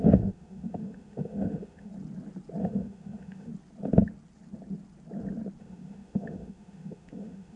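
Underwater sound picked up by a submerged camera: irregular low thumps and rumbles, with two louder knocks about half a second and four seconds in, and faint scattered clicks.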